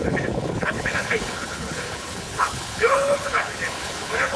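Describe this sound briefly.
A river sightseeing boat under way: a steady rumble of motor and rushing water, with wind buffeting the microphone. Voices speak in short bursts over it.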